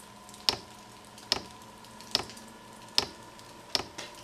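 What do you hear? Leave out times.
XVentures portable diesel heater at start-up.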